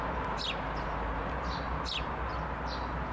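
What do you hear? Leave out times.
Sparrow chirping over and over.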